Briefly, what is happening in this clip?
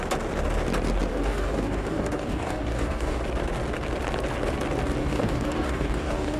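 Heavy rain pelting a car's roof and windscreen, heard from inside the car as a dense steady patter of countless sharp drop ticks, with the car's low steady hum underneath.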